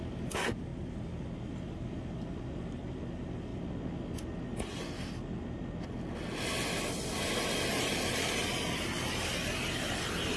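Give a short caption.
Oxy-acetylene torch burning with a steady rushing hiss as it heats a copper suction-line joint for brazing.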